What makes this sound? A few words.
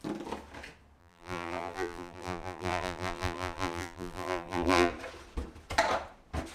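cardboard box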